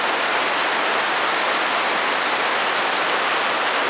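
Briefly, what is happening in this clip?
The Rhine Falls' whitewater pouring over and around rocks close by: a loud, steady rush of falling water with little deep rumble.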